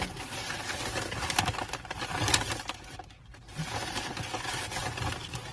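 Paper fast-food bag and wrappers rustling and crinkling: a dense crackle of small clicks that pauses briefly about halfway through.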